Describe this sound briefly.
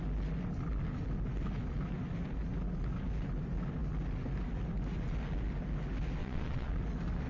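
Steady wind buffeting the microphone of an action camera carried at riding speed.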